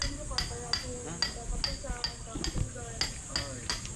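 Hammer striking steel on a roof-truss job, about ten sharp blows with a brief metallic ring, two to three a second in a fairly steady rhythm.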